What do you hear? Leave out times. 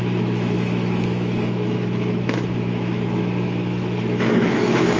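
Industrial overlock machine.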